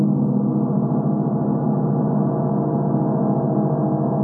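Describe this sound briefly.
A large 60-inch symphonic gong played continuously, a dense sustained wash of many overlapping tones.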